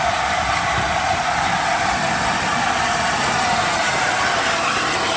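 LNER A4 Pacific steam locomotive 60007 Sir Nigel Gresley passing close by at low speed: a steady, loud rushing noise with no distinct exhaust beats.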